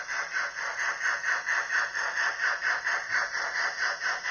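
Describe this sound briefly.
H0-scale model freight train rolling along the track, a steady rhythmic clatter of wheels running over the track.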